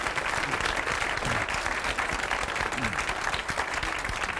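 Studio audience applauding steadily, a dense wash of many hands clapping.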